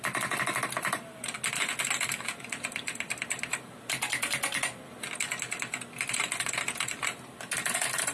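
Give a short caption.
Typing on a Unitek K-258 mechanical keyboard with Matias Click switches, clicky Alps-style keys: a fast, continuous run of key clicks.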